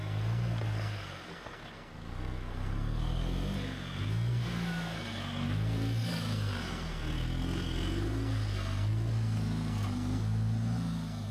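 Nissan Patrol 4WD ute's engine under load climbing a steep, rutted dirt hill, revving up and falling back again and again.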